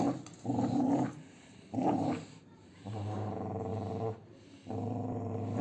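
Labrador retriever growling while pulling on a cloth rope in a tug-of-war game: play growling. There are three short growls in the first two seconds, then two long steady growls, and a louder growl near the end.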